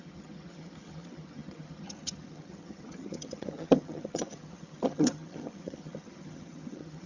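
Irregular clicks and light metallic knocks of hand tools working against metal parts behind a van's dashboard, sparse at first, busiest in the middle, with the loudest knock about three and a half seconds in.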